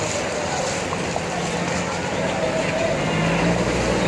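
Diesel engine of a JCB backhoe loader driving through floodwater, its low hum growing louder in the last second or so, over a steady outdoor background with people's voices.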